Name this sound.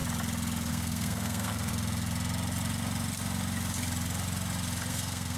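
utility vehicle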